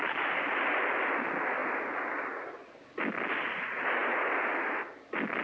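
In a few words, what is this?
explosion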